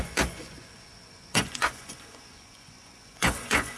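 Wooden mallet striking a half-inch firmer chisel, chopping small pieces of waste from a lime-wood blank: about seven sharp knocks in groups of two or three, cleanly cutting without splitting the wood.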